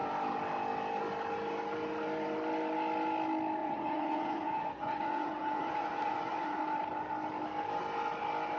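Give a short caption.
Race car engine at full throttle, heard from inside the cockpit. The note climbs through the gears.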